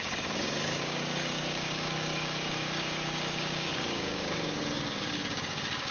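A portable generator's small engine, running on natural gas, catches on a recoil-starter pull and runs steadily. About three and a half seconds in its pitch falls as it slows, and near the end it fires unevenly.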